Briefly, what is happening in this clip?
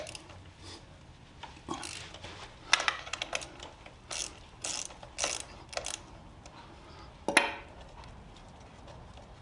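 Socket ratchet clicking in short runs as a bolt on a motorcycle's gear shift linkage is worked loose.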